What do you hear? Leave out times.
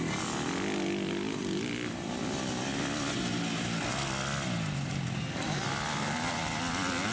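Motocross dirt bike engines revving, the pitch rising and falling again and again as the throttle is opened and closed around the track.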